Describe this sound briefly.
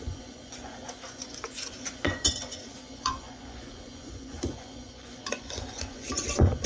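Metal canning lids and screw bands clinking and scraping against small glass mason jars as they are set on and screwed down.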